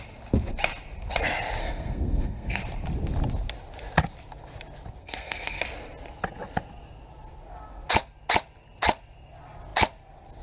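Airsoft rifle firing four single shots, sharp cracks a half second to a second apart in the last few seconds. Before them, scattered clicks and a low rumble of movement and handling as the player shifts to cover.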